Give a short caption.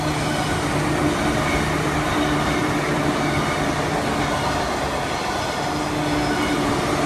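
JR 185 series electric multiple unit passing at speed.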